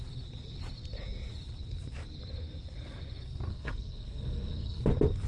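Two sharp knocks of a fist on a siding-clad wall, close together about four and a half seconds in. Before them only a faint, steady chirring of insects.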